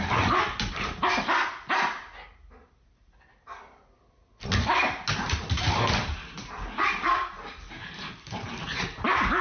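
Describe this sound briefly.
Dog barking in play, in bursts of several quick barks with short pauses between.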